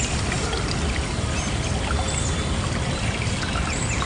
Recording from stream in Compton Gardens and Arboretum
Arkansas, United States, 22 April 2022, 07:49